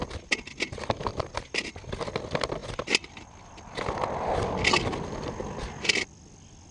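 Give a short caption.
Knife cutting and tearing open a paper bag of charcoal briquettes, with crisp paper rustling and scattered clicks.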